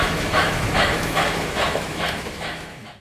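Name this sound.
model train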